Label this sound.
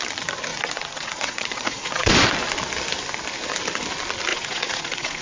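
gunshot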